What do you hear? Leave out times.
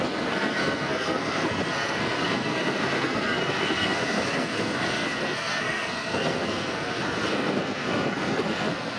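Diesel locomotives of a BNSF double-stack container freight train passing, with a few steady high tones over the noise.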